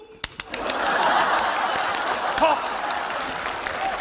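Studio audience laughing and applauding, the clapping and laughter building up about a second in and keeping on.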